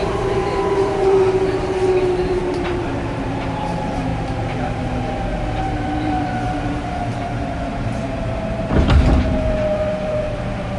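Interior running sound of a JR East 205 series 5000 subseries motor car, its Toyo IGBT-VVVF inverter and traction motor whine falling slowly in pitch as the train slows, over a steady rumble. A single loud thump about two thirds of the way through.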